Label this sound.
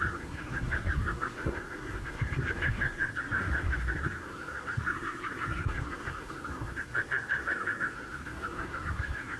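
animal calls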